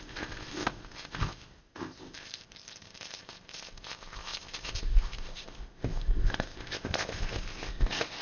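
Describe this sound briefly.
Foil-wrapped trading-card packs crinkling and rustling in irregular bursts as they are handled and pulled from an opened cardboard hobby box.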